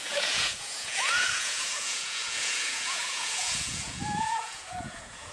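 Skis hissing and scraping over snow, with two louder swishes about half a second and one and a half seconds in. Faint voices call now and then.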